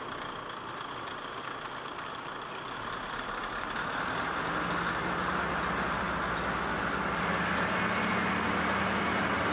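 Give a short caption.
Diesel railcar engine idling.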